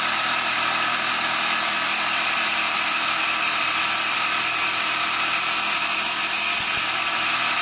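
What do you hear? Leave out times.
Sawzall reciprocating saw, fitted with a dull blade, running steadily without a break as it cuts through a rusted, seized sway bar end link bolt and spacer.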